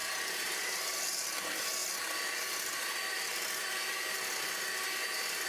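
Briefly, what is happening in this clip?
Electric hand mixer running steadily, its beaters whipping egg whites with sugar in a stainless steel bowl. This is the last stage of beating the whites to firm peaks. The motor gives a constant whine with several steady pitches.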